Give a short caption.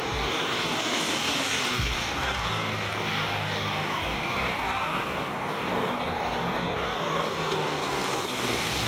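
A formation of WWII piston-engined fighter aircraft flying past, their propeller engines droning with a pitch that slowly falls as they pass.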